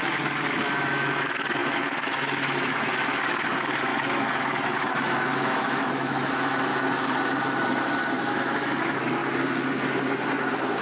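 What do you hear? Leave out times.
Police helicopter flying overhead: a steady rotor-and-engine drone that swells slightly and eases off again.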